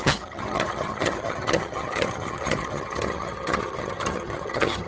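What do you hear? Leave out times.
1919 Hercules 3HP Model E hit-and-miss stationary gas engine running.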